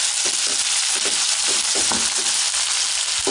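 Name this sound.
frying onions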